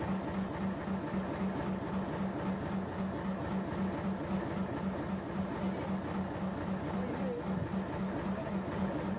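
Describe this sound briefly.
A fishing boat's engine running steadily and loudly, with a fast, even throb.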